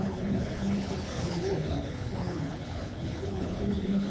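Indistinct talking over a steady background of RC buggies racing on an indoor track.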